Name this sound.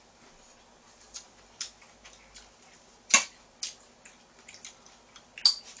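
utensils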